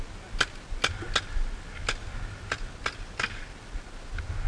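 Paintball markers firing: about seven sharp, separate pops at uneven intervals over the first three and a half seconds, over a low wind rumble on the microphone.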